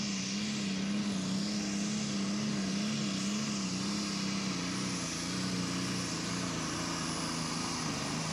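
Turbocharged diesel engine of a New Holland-bodied pulling tractor running hard under load as it drags the weight-transfer sled down the track. The pitch drops a little about three-quarters of the way through.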